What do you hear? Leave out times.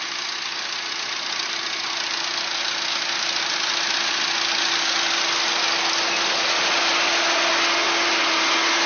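Iseki combine harvester running as it harvests rice.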